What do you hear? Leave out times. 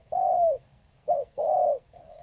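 Spotted dove (tekukur) cooing.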